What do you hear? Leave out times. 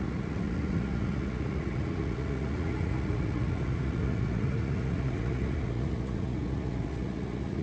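Interior sound of a LiAZ-5292.21 city bus's diesel engine idling steadily at a stop.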